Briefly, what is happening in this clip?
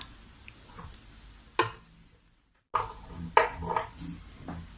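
Scissors snipping through black fabric, trimming the excess beyond a machine-stitched seam, in three runs of quick short cuts with pauses between them.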